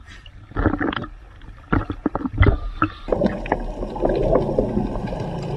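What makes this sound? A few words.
water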